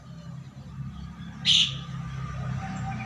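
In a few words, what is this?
birds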